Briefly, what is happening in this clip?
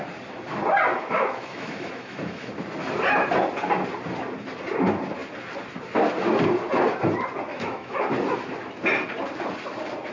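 Three-week-old puppies whimpering and giving short squeaky yips, many separate small calls scattered throughout.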